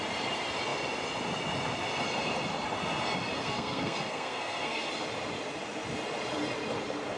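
Container flatcars of a JR Freight train rolling past close by: a dense, steady noise of steel wheels running on the rails, with thin high ringing tones above it. The sound starts to fade near the end as the last wagon goes by.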